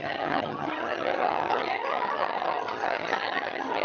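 Many voices talking over one another: busy restaurant chatter in a large room, with a couple of sharp clicks near the end.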